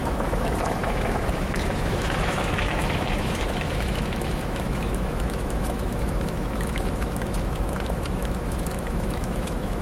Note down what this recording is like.
water dripping from a rock, gushing of the wupper river, the city, the country & me: april 26, 2013